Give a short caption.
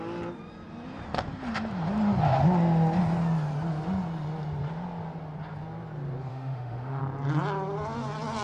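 Toyota Celica GT-4 ST165 Group A rally car's turbocharged four-cylinder engine revving hard through tight hairpins, its pitch rising and falling with the throttle.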